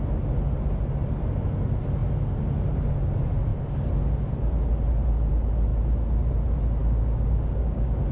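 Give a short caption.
MAN TGX 18.470 truck cruising, heard inside the cab: a steady low drone of its six-cylinder diesel mixed with tyre and road noise.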